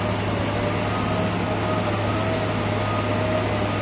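Steady drone of construction machinery: a constant low engine hum with a faint wavering whine above it.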